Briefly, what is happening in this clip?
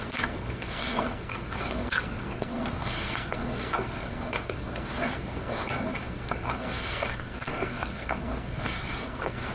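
Close-miked eating sounds of a person chewing a soft flour-tortilla pork-chop taco: wet chewing, lip smacks and finger-licking, with many short sharp mouth clicks.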